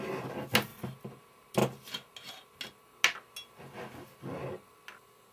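A glass liquor bottle being picked up and handled on a wooden desk: a few sharp knocks and clinks with rubbing and scraping between them, then quiet near the end.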